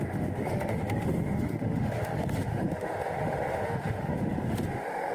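Steady low rumble of a boat engine running.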